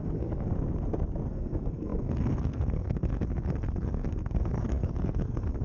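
Steady rush of wind buffeting the microphone, mixed with the rumble and scrape of the ice boat's runners on the ice as it sails, with a light crackle of small ticks throughout.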